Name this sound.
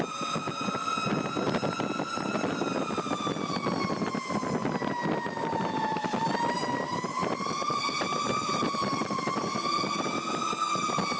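fire truck siren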